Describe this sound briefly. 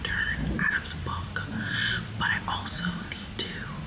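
A woman whispering, with scattered sharp clicks.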